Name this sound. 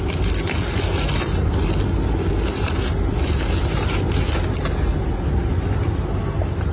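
plastic bag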